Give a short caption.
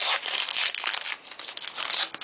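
Trading-card pack wrapper crinkling and tearing as a pack is handled and ripped open.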